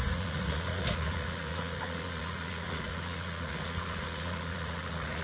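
Distant diesel engines of a Komatsu PC200-6 excavator and a Canter dump truck running steadily at a low hum, with one sharp thump just after the start.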